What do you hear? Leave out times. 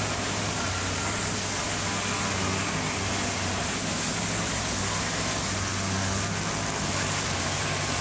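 Steady rushing hiss of a pond fountain's spray falling back onto the water.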